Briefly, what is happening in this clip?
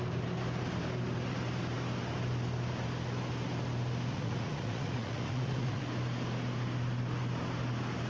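Twin Yamaha outboard motors running steadily at speed, a constant engine hum under the loud rush of the boat's churning wake.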